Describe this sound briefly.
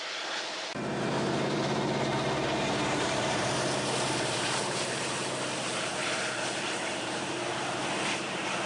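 Double-stack intermodal well cars of a long freight train rolling past: a continuous rumble of steel wheels on rail.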